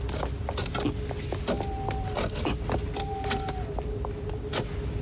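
Scattered irregular clicks and snaps, like footsteps and brushing through garden shrubs, over a steady low held drone note. Two brief held higher notes sound near the middle.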